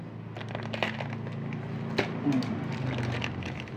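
Clear plastic bag crinkling and crackling as it is handled, with scattered clicks, over a steady low hum.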